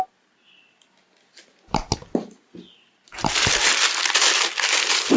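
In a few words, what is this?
tissue paper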